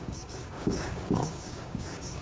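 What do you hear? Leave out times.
A pen writing on a large presentation board.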